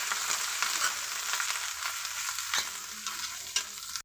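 Onion-garlic paste and ground spices sizzling in hot oil in an iron kadhai, stirred with a metal spatula that ticks and scrapes against the pan. The sound cuts off suddenly near the end.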